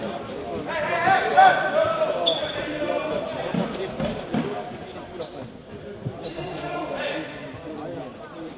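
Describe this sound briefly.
Futsal ball being kicked and bouncing on a hard sports-hall floor.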